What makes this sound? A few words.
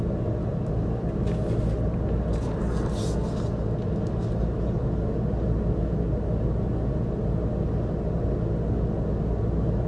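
record sleeve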